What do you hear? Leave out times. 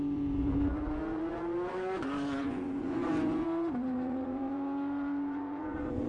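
Porsche 991 GT3's naturally aspirated flat-six through an ARMYTRIX valvetronic exhaust, pulling through the gears: the pitch climbs in each gear and drops at each upshift.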